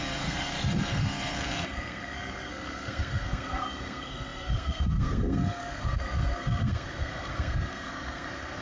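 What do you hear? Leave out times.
Ford Transit diesel engine idling steadily while DPF cleaning fluid is sprayed into its soot-blocked particulate filter.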